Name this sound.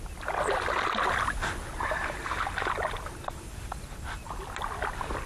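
water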